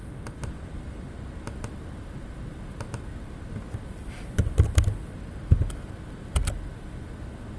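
Computer mouse button clicking in three pairs of press-and-release clicks, then a short run of louder keyboard keystrokes between about four and seven seconds in as a word is typed.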